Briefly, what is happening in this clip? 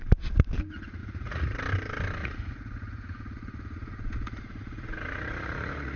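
A 4x4 ATV's 500 cc engine running as it rides over snow and slush, its note rising and falling with the throttle.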